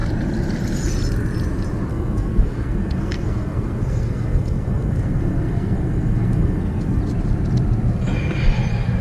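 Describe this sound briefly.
Steady low rumble, with a few faint clicks.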